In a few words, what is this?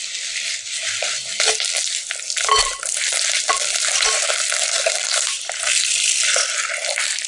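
whisk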